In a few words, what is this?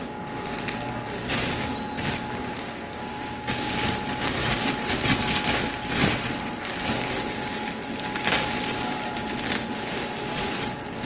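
plastic bag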